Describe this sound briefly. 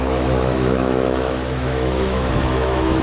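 Air Tractor single-engine turboprop aircraft running on the ground.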